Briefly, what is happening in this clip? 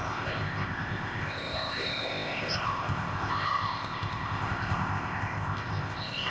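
Indoor volleyball rally: a volleyball being hit, sneakers squeaking on the court, and steady crowd chatter behind them.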